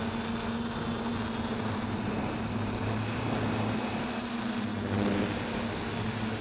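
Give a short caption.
DJI F450 Flamewheel quadcopter's motors and propellers humming as heard from the onboard camera, the pitch bending up and down with throttle changes, over a rush of wind noise.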